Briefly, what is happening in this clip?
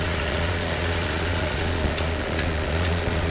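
CAT 301 mini excavator's diesel engine running steadily under load while its hydraulic drum cutter grinds concrete, with a low drone and a few scattered sharp ticks of chipping material.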